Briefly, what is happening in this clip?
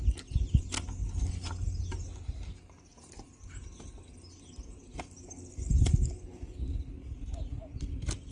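Scandi-ground knife blade shaving thin curls off a stick to make a feather stick: faint, irregular scraping and clicking strokes against the wood, with a few sharper clicks later on.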